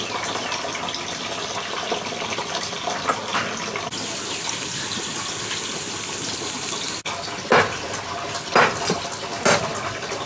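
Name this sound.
knocks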